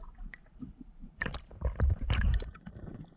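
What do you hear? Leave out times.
Underwater sounds picked up through a diving camera's housing.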